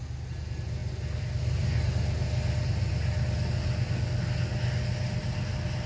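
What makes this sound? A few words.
diesel locomotive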